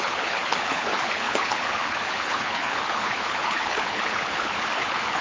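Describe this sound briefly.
A small creek running, a steady rushing hiss of flowing water.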